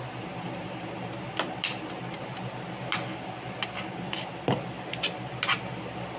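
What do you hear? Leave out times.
Large kitchen knife mincing raw chicken on a plastic cutting board.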